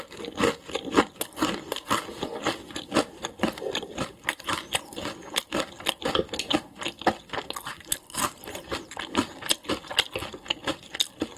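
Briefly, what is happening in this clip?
Close-miked eating sounds: a person biting and chewing food.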